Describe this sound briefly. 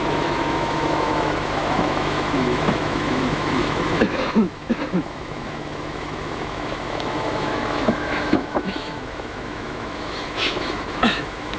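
Gravelly earth being shovelled and pushed into a grave, with scattered sharp knocks and faint voices under a steady hum and hiss.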